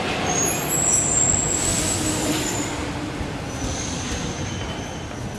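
RATP MF67 steel-wheeled metro train running past along the platform, a loud steady rumble of wheels on rail with faint high squeals twice.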